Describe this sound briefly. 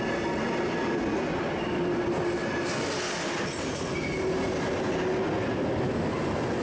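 Intermodal freight wagons rolling past close by: a steady, loud rumble of steel wheels on rail with regular clacking over the rail joints and a faint, wavering wheel squeal.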